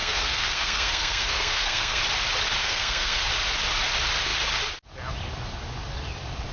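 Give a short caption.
Small waterfall spilling over a stone ledge into a stream.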